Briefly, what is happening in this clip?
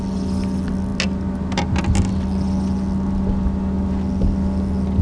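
Steady low electric hum from a bass boat's motor.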